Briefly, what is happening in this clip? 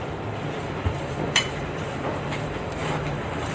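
A metal fork clinking a few times against a ceramic bowl while ground chicken is mixed in it.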